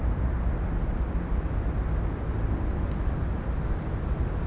Chemin de Ceinture du Lac Inférieur, Paris, France - (362) Soundscape of Bois de Boulonge
Recording near the water - ducks, dogs, people running.
ORTF recording made with Sony D100